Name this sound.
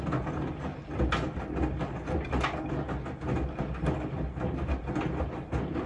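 washing machine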